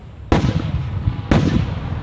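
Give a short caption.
Aerial firework shells bursting: about seven sharp bangs at irregular intervals.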